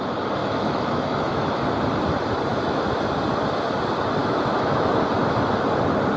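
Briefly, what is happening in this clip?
Surf on a sandy beach: a steady wash of waves that swells and eases slowly, with low wind rumble on the microphone.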